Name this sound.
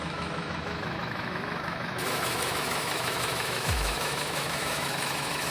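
backhoe engine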